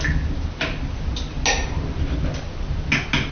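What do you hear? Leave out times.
Light clicks and taps of kitchenware against glass: a few scattered ones.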